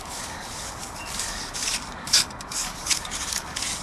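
A string of short, irregular scratchy rustles of leaf litter and soil being disturbed, a few a second.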